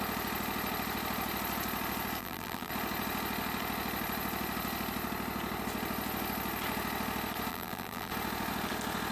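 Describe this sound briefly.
Engine idling steadily, with a few faint knocks over it.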